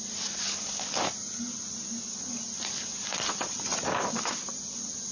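Paper pages of an old book rustling and crackling as they are handled and turned: a few brief rustles about half a second in, then a denser cluster around three and a half to four and a half seconds in, over a steady hiss.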